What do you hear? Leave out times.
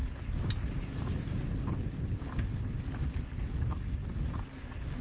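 Mountain bike riding down a dirt trail: wind rushing over the microphone and tyres rumbling over dirt and rock, with scattered sharp clicks and rattles from the bike.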